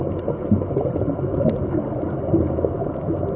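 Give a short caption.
Scuba regulator breathing heard underwater.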